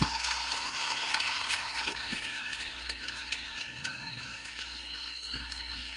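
Battery-powered Thomas the Tank Engine toy train running on plastic track: its small motor and plastic gears whir steadily with a fast clicking, and the whine changes pitch about one and a half seconds in. A few soft knocks come in between.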